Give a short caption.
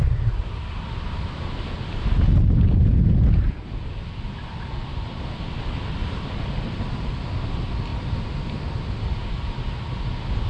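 Wind buffeting the microphone of an action camera on a selfie stick in a gliding paraglider, a loud low rush of noise.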